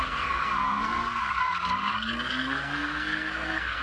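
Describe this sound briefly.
A BMW E30 with a swapped M50-based straight-six engine drifting. The engine note rises and falls again and again as the throttle is worked, over a continuous squeal of the tyres sliding.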